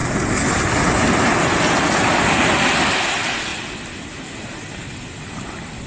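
Small waves breaking and washing up the beach: a rush of surf that builds over the first second, holds for a few seconds and fades away about four seconds in, leaving a softer steady wash.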